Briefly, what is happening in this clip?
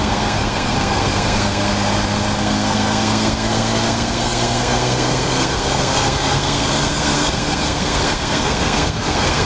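Motorcycle engine running at road speed with heavy wind rush on the bike-mounted camera's microphone.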